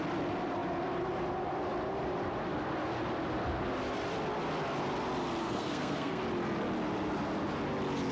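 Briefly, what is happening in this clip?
Several race trucks' engines running at speed around a paved oval short track.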